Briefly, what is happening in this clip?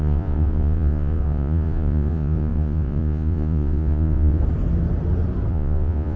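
Steady low rumble of city road traffic, with no single event standing out.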